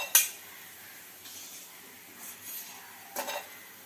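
Steel perforated skimmer clinking against a stainless-steel kadai and bowl while fried pieces are lifted out of the oil: two sharp clanks at the start, a few softer knocks in the middle, and another group of clanks about three and a half seconds in.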